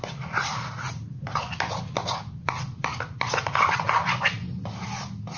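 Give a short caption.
Metal spoon stirring a thick, sticky glue-based slime mixture in a ceramic bowl, an irregular run of scrapes and clicks against the bowl.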